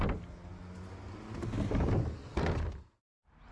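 Plastic wheelie bin being handled and its lid shut: a few hard knocks and thumps with some clatter, the loudest thump about two and a half seconds in, over a steady low hum.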